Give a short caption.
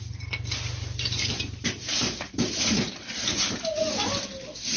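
Short-handled straw broom sweeping a dirt floor in quick, scratchy strokes.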